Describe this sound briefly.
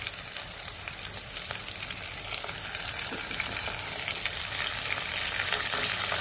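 Flour-coated Bombay duck (ikan lumek) deep-frying in hot oil in a pan: a dense, steady sizzle that grows louder as the frying goes on. It is broken by a couple of sharp clicks.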